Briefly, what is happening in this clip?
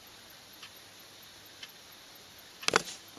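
Glossy gift bag being handled.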